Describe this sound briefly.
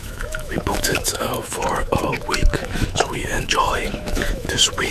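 Bubblegum chewed close to the microphone: wet mouth clicks and smacks, layered with soft whispering.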